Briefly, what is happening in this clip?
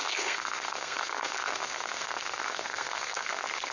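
Steady outdoor forest ambience: a dense, fine crackling patter.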